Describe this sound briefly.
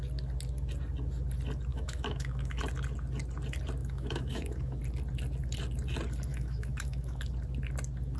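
Cat chewing its food from a plate, eating fast: a steady run of small wet clicks and crunches.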